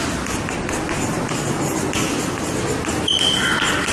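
Chalk writing on a blackboard: irregular short taps and scrapes as the letters are formed, with one short high squeak a little past three seconds in.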